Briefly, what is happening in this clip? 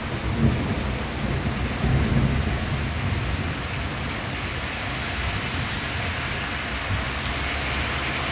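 Heavy rain pouring steadily onto a flooded street.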